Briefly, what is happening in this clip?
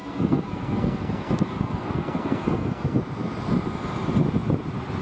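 Wind buffeting the microphone in gusts, over road traffic and a Queensland Rail NGR electric multiple-unit train running along the viaduct.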